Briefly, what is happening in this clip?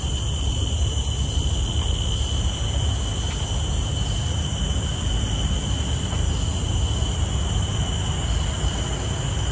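Steady chorus of insects in the forest: several continuous high, shrill tones layered together, with no pauses. Beneath them runs a steady low rumble.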